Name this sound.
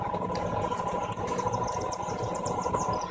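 scissors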